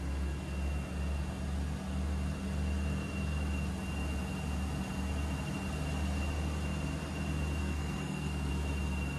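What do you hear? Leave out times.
Homebuilt twin-engine light aircraft's engines and propellers running steadily in flight, heard from inside the cockpit.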